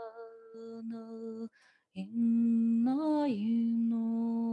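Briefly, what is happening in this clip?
A woman's voice toning wordless held notes on one low pitch.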